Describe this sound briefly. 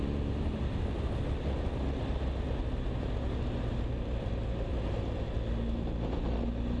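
BMW R 1250 GS Adventure's boxer-twin engine running steadily while riding at road speed, under a constant rush of wind noise.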